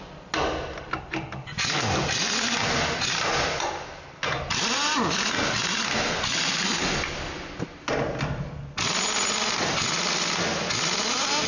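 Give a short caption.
Pneumatic impact wrench hammering lug nuts onto a semi truck wheel, in long runs, its motor pitch rising and falling between nuts.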